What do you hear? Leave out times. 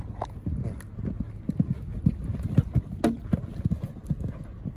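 Horse cantering on a sand arena: a run of dull, irregular hoofbeats on the soft footing, with other horses' hooves working nearby.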